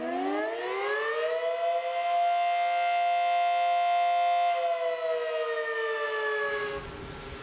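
Outdoor warning siren winding up, holding a steady chord of several pitches at once, then winding down. It cuts off abruptly about seven seconds in, leaving wind noise.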